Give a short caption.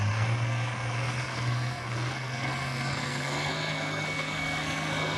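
International Harvester farm tractor's diesel engine pulling a weight-transfer sled.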